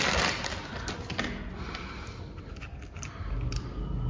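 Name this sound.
plastic bag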